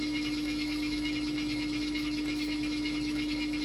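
Kinco AC servo motor driving a 5:1 gearbox at about 250 rpm, giving a steady whine on one clear tone over a faint high hiss. The whine and vibration come from running with the velocity-loop integral gain (KVI) dropped to zero, before the servo is tuned for the gearbox load.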